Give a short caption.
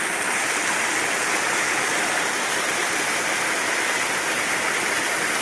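Small stream cascading over boulders, water splashing steadily into rocky pools.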